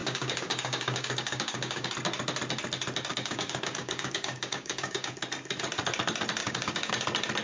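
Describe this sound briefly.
Clockwork motor of a tin wind-up trotting race horse toy running, a rapid, steady whirring and clicking of gears as the horse trots along pulling its sulky.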